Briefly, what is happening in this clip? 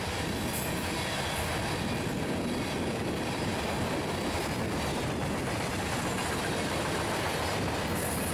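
Covered hopper cars of a freight train rolling past: the steady rumble of steel wheels on rail with a clickety-clack over the rail joints.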